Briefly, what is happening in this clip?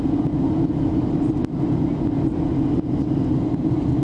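Steady cabin noise inside an airliner in flight: engine and airflow noise heard through the cabin as a loud, even hum that does not change.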